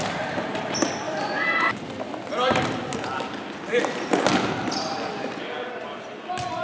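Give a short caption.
Indoor futsal play in a gymnasium: the ball thudding off feet and the hardwood floor several times, sneakers squeaking briefly on the boards, and players and onlookers calling out over the echoing hall.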